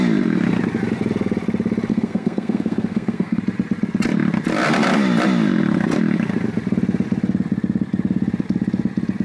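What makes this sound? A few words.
motorcycle engine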